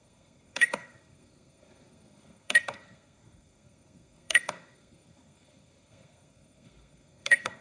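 Spektrum DX9 transmitter's roller wheel and menu keys pressed four times, each press a sharp double click with a short high beep, a few seconds apart.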